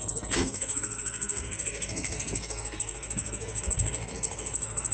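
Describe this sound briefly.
Heavy machinery running steadily.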